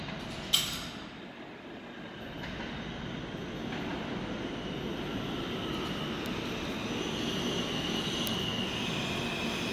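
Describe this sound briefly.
New York City Subway R160 train pulling into an underground station.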